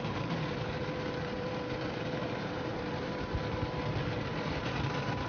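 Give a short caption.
Old rice mill machinery running: a dense, steady mechanical noise with a constant hum underneath.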